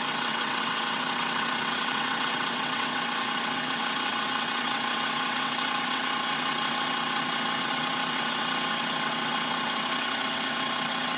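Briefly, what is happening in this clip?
Wilesco toy live-steam engine running fast and steady: an even mechanical whir with a hiss of steam over it, holding the same speed throughout.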